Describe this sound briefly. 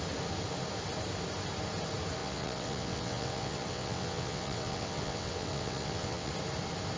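Steady rumble and hiss of an Airbus airliner taxiing, heard from inside the aircraft.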